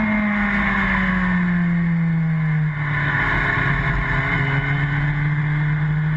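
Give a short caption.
Yamaha R1 inline-four sport bike engine at track pace, heard from on the bike with wind rush.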